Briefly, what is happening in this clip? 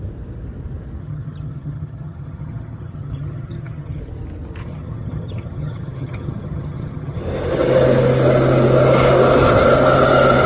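Garden hose spray nozzle jetting water into a plastic bucket of car-wash soap, churning up suds.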